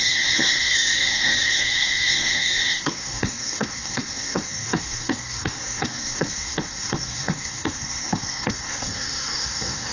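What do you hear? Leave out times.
Loud, steady, high-pitched buzzing of an insect chorus, shifting slightly in pitch and loudness a few times.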